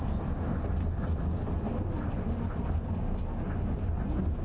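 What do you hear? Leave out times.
Tokyo Monorail train running, a steady low rumble with some clatter from the running gear.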